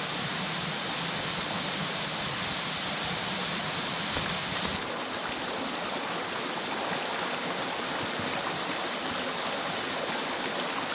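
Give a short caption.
Steady rush of a shallow, rocky forest stream running over stones.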